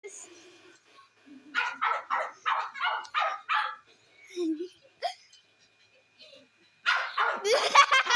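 A dog barking in a quick run of about seven barks over two seconds. Loud laughter starts near the end.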